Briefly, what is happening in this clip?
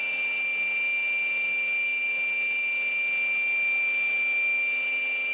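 PAUL K3U800 multi-rip saw running steadily without a break: an even motor hum with a constant high whine over it.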